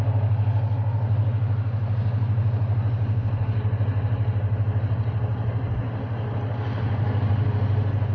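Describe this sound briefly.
Diesel locomotive engine running with a steady low drone.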